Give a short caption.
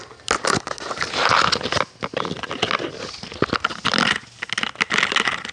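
Close rustling and crinkling with many scattered clicks and knocks, irregular throughout: things being handled right next to the microphone.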